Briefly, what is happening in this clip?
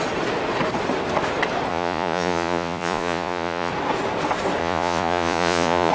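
Durango & Silverton narrow-gauge steam train coaches rolling along the rails, heard from a coach: a steady rumble and rattle with wheels clacking over the rail joints.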